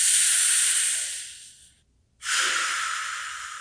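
Two long, breathy hissing exhalations from the performer, the first about two seconds long and bright like a drawn-out 'sss', the second starting about halfway through, lower and fading away slowly.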